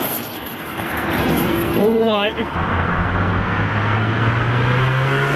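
A car engine accelerating toward the microphone, its note rising steadily for about three seconds and dropping sharply as the car passes close by near the end, over road traffic noise.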